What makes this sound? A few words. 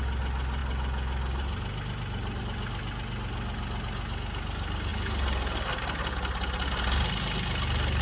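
forklift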